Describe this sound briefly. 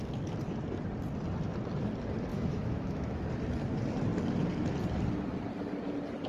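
City street ambience: a steady low rumble of traffic.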